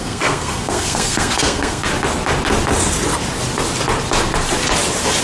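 Chalk writing on a blackboard: an irregular run of short, sharp taps and scrapes as numerals are written and circled.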